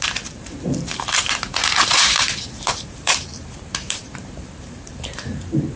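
Clear plastic packets of diamond painting drills crinkling as they are handled, in short, irregular rustles with a quieter stretch past the middle.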